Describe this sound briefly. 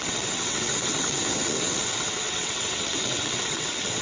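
Gas-cartridge camping stove burner running with a steady rushing hiss.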